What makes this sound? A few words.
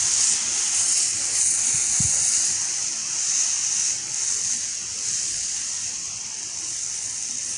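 pressure sprayer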